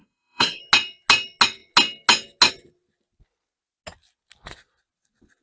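Seven sharp metal-on-metal knocks in a quick, even run, about three a second, each with a short ring, followed a second or so later by a few faint clicks. They come from steel hydraulic cylinder parts, the rod and its gland, being worked together during the reseal.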